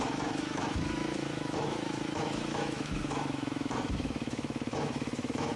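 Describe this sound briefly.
Dirt bike engine running steadily at low revs while the bike rides through a muddy, puddled trail. Frequent short knocks and splashes come from the bike going over rocks and through water.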